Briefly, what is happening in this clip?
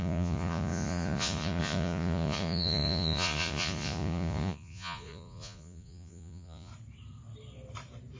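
Scattered clicks and taps of handling as a strip of tyre inner-tube rubber is stretched and wrapped tightly around an aluminium pipe handle.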